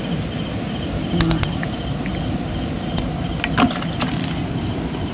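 A few short sharp clicks and taps from handling a folding lift net and the shrimp caught in it, the loudest about three and a half seconds in, over a steady low background rumble.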